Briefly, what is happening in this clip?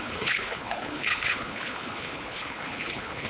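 Press camera shutters clicking in short bursts, a few at a time.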